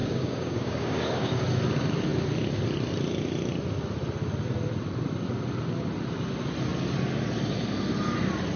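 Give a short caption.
Street traffic on a narrow road.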